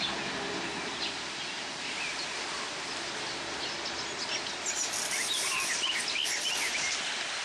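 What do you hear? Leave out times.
Small songbirds chirping.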